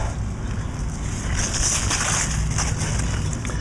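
Leaves rustling and brushing close to the microphone, with low handling rumble, as they are pushed aside; irregular, with the rustling loudest about halfway through.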